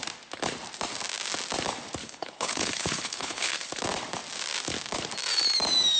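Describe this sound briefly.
Aerial fireworks chained on a single fuse going off in rapid succession.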